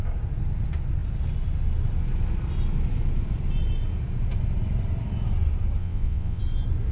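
Road traffic at a signal: a steady low engine rumble from idling and slow-moving vehicles, with a few short faint high beeps.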